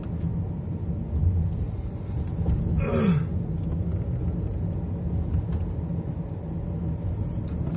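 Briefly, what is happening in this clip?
Steady low rumble of a car's engine and tyres heard from inside the cabin while driving on a paved road.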